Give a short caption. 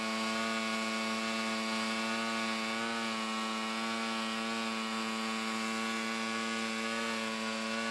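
The ducted-fan propulsion of a V-Bat 3.0 RC tail-sitter drone buzzing steadily as it hovers. Its pitch wavers slightly now and then as it holds position in gusty wind.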